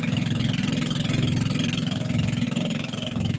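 Outrigger boat's engine running steadily under way, an even low rumble with a steady hiss of wind and water above it.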